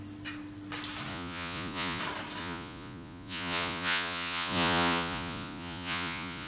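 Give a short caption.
Handling noise from a thin laser-cut stainless steel sheet being picked up and moved.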